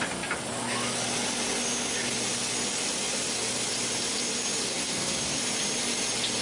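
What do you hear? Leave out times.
Citizen-Miyano BNX-51MSY CNC lathe running.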